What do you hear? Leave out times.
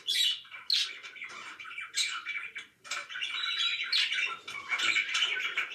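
Caged budgerigars chattering and warbling without pause.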